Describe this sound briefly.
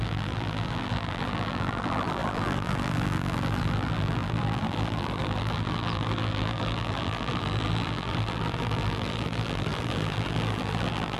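Road traffic.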